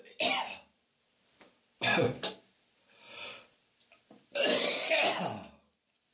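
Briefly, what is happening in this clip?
A person coughing hard and gagging after heavy drinking the night before.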